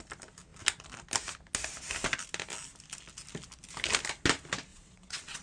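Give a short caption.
Paper packaging crinkling and tearing as a fragrance gift set is unwrapped, with scattered sharp clicks and taps from handling the box.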